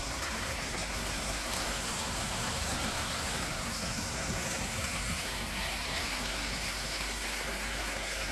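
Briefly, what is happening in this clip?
Steady rushing of stream water over rock.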